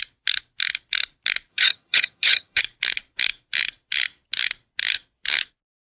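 A run of short rasping ratchet-like clicks, about three a second and some eighteen in all, that stop a little after five and a half seconds in.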